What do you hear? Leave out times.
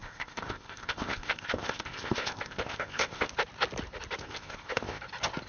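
Standard Poodle puppies panting as they trot on leash, over a rapid, irregular patter of footsteps and paws on the trail surface.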